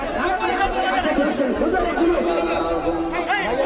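Several men shouting and talking over one another in a heated argument, loud and overlapping, with crowd chatter behind. A steady held tone sounds for about a second in the middle.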